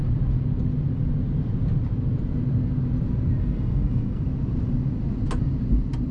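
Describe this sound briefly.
Steady noise of a parked Airbus A320neo during deplaning.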